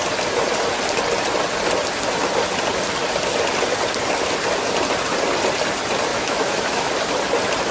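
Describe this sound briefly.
Steady rain falling, an even hiss with occasional sharper drops ticking on a surface.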